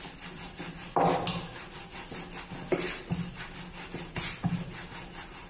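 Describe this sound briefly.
Wooden rolling pin rolling dough out on a wooden board: a low rubbing sound with irregular knocks and clicks as the pin rolls and bumps the board.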